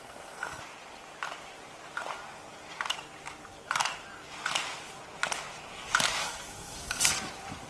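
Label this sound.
skis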